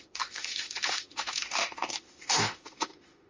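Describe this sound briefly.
Foil wrapper of a Panini Prizm football card pack being torn open and crinkled: a few sharp crackles.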